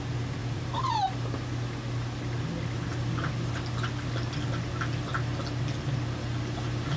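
Italian greyhound puppy crying: one short falling whine about a second in, a faint squeak before it, and a few faint short squeaks later, over a steady low hum. The owner thinks he is crying because he misses his mother.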